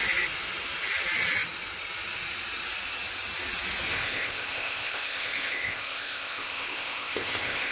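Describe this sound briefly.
Corded angle grinder with a cutting disc cutting into the corrugated steel wall of a shipping container, running loud and steady with a low hum.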